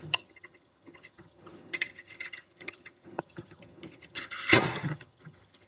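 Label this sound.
cordless drill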